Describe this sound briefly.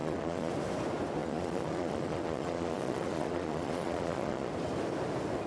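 Chicago 'L' elevated train running along the steel elevated track, a steady, even noise with most of its weight in the low range.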